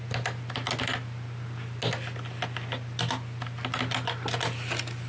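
Computer keyboard keys clicking irregularly, single presses and short runs, over a steady low hum.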